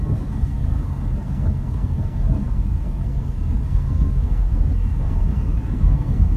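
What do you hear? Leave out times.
Low, steady rumble of a car's engine and tyres on a snow-covered road, heard from inside the cabin and growing gradually louder.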